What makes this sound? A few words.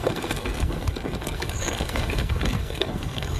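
wagon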